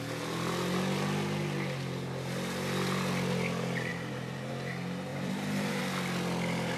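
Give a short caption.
Motorbike engine running as it is ridden slowly around, its pitch gently rising and falling.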